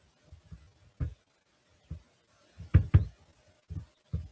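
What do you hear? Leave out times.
Irregular soft knocks and bumps of handling noise close to a computer microphone.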